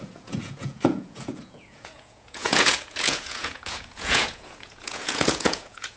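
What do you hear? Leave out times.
Power drill driving screws into wood in two runs.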